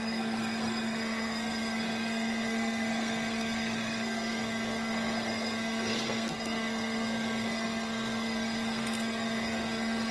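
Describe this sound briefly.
Handheld electric heat gun running steadily, its fan and motor giving a constant hum with a rushing hiss of air.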